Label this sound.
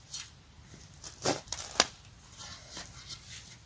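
spade digging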